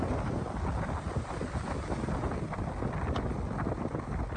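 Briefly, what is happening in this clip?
Ocean surf breaking and washing up a sandy beach, a steady loud rush, with wind buffeting the microphone.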